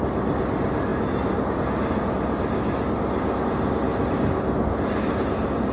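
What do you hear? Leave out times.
Diesel engines of InterCity 125 (HST) Class 43 power cars running.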